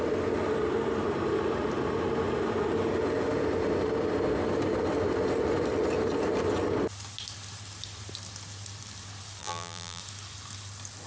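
Wire whisk beating pancake batter in a plastic mixing bowl: a steady, rapid scraping and clatter. About seven seconds in it cuts suddenly to pancakes frying in a nonstick pan, a quieter sizzle with small crackling pops.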